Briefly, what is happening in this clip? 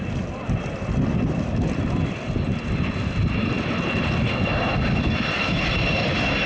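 Avro Vulcan XH558's four Rolls-Royce Olympus turbojets on a low flypast: a loud jet roar with a high, steady whine.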